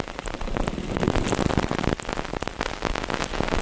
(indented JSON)
{
  "title": "Walking Holme Crackle",
  "date": "2011-04-19 02:31:00",
  "description": "Hanging a hydrophone in the jet of water.",
  "latitude": "53.56",
  "longitude": "-1.83",
  "altitude": "221",
  "timezone": "Europe/London"
}